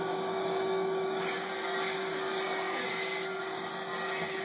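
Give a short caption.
Oscillating cast saw running continuously with a steady, unchanging hum, its blade grinding through a fiberglass arm cast as it is cut off.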